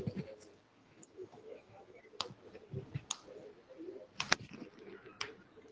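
A handful of faint, sharp clicks at irregular intervals over a quiet background, two of them in quick succession about four and a half seconds in.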